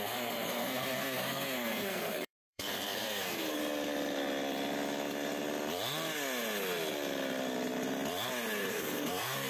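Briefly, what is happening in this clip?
Two-stroke gasoline chainsaw cutting through a tree trunk, its engine revving up and dropping back again and again as the chain works through the wood.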